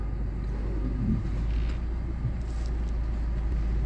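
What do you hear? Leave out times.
Steady low rumble of a car's road and engine noise heard inside the cabin.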